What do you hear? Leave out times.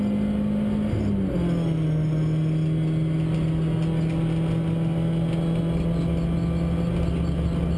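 Renault Clio race car's four-cylinder engine, heard from inside the cabin and pulling hard under load.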